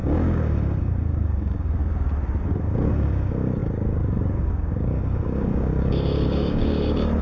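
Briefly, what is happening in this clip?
Single-cylinder engine of a Bajaj Pulsar 180 converted to 220, breathing through an SC Project aftermarket exhaust, running under way through traffic with a low rumble, its revs rising and falling.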